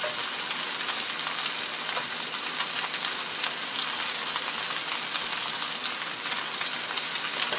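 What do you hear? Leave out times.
Meatballs sizzling in hot fat in a cast iron skillet, a steady crackling hiss, with soft scrapes and taps as a wooden spoon turns them over in the pan.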